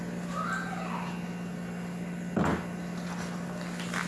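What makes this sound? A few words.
animal call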